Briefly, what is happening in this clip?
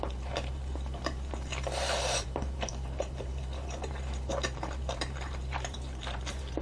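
Close-miked chewing of spicy rabokki, rice cakes and ramen noodles, with many small wet mouth clicks.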